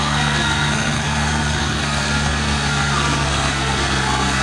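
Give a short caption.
Kubota farm tractor's diesel engine running steadily as the tractor drags a rotary tiller through wet paddy mud.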